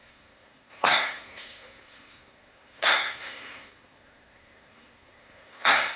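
Three crisp strikes of a sand wedge hitting golf balls off a hitting mat, about two to three seconds apart. Each strike has a short metallic ring and a fainter knock about half a second later.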